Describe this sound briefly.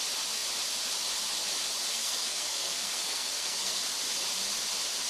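Thin waterfall pouring down a mossy rock face: a steady, even rushing hiss of falling water.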